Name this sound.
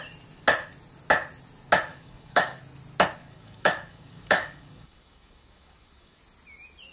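tool strikes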